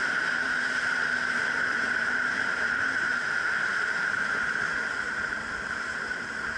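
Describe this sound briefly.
Jet ski engine and jet pump running steadily while under way, with a strong high whine over the engine note.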